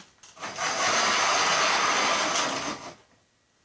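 The wooden carriage that holds the dust-collector pipe sliding along ceiling-mounted metal strut rails. It makes a steady, even sliding noise for about two and a half seconds, then stops abruptly.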